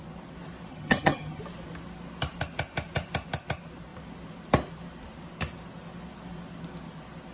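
Metal potato masher knocking against the bottom of a metal mixing bowl while mashing banana: two clanks, then a quick run of about nine, then two more single clanks.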